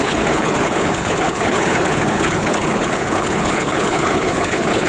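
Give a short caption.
Belt-driven rice huller with bran sieve running steadily while rice is fed through it: a dense, unchanging mechanical noise.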